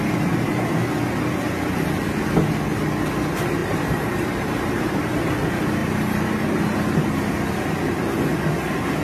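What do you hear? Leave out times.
Sawdust screening machinery running: a steady mechanical drone with a constant low hum.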